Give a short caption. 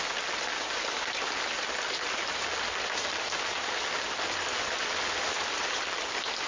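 Young Living Rose home ultrasonic diffuser running and misting: a faint, steady watery hiss with a few tiny scattered ticks.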